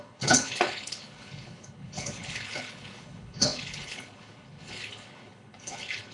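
Hands squeezing and kneading sauce-coated kale leaves in a metal colander: wet squelching in short, irregular bursts about a second apart.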